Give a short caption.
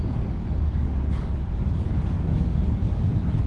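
Vienna tram heard from inside the passenger car.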